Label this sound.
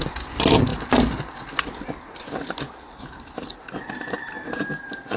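scissors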